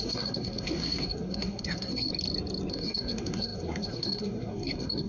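Chihuahua puppy chewing soft food taken from a hand, heard as faint, scattered wet clicks and smacks.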